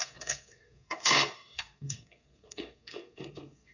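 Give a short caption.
Scattered small clicks and taps of hard parts being handled as a shock absorber is refitted to an RC truck's front suspension.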